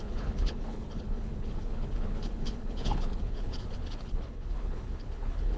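Inside a moving truck's cab: a steady low rumble from the engine and the tyres on the road, with scattered light clicks and rattles.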